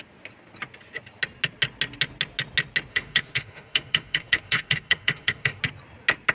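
Rapid, evenly spaced metal clicks, about five a second, from a hand tool worked on a truck's steering column at the ignition lock housing, with a short pause a little after halfway.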